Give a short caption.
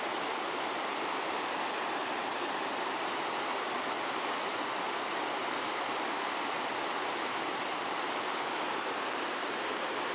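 Muddy floodwater of a river in spate rushing across a submerged road and churning over its edge in standing waves: a steady, loud, unbroken rush of water.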